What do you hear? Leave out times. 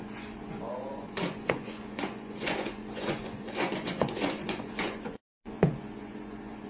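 Kitchen knife slicing a tomato on a plastic cutting board: a quick run of taps and clicks. After a short break, a plastic container of spring onions is handled with a few sharp knocks. A steady low hum runs underneath.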